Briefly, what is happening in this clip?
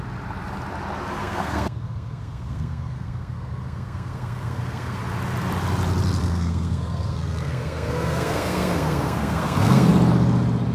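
Car engines passing one after another, about five cars, each one's engine sound swelling and fading as it goes by. The loudest pass.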